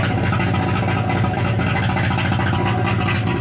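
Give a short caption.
Saab 93's three-cylinder two-stroke engine running steadily at a constant, low engine speed, without revving.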